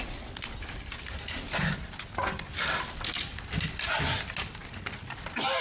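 A man gasping and breathing hard in short, strained breaths, with a brief cry falling in pitch near the end.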